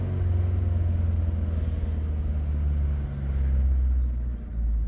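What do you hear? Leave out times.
An engine running steadily with a deep low rumble.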